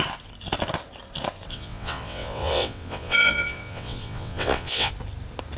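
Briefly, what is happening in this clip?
Close-miked eating sounds of spicy tapioca-meatball (baso aci) noodle soup: wet chewing and mouth clicks.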